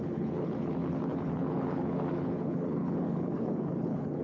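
Lockheed AH-56 Cheyenne compound helicopter hovering, its rotor and engine making a steady drone with a hum of steady tones.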